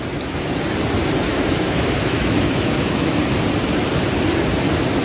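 White-water rapids of a mountain river rushing steadily, an even wash of water noise with no breaks.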